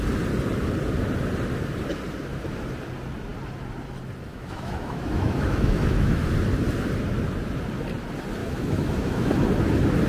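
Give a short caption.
Small sea waves breaking and washing up a sandy beach.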